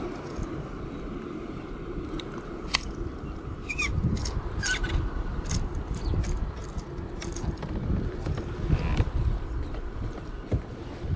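Wind rumbling on the microphone over water lapping at a kayak, with scattered light clicks and two brief high chirps.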